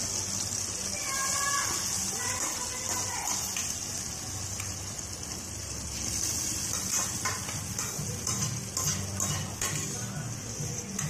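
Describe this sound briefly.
Hot oil, chopped tomatoes and green chillies sizzling in a pot under freshly added soaked rice, a steady hiss.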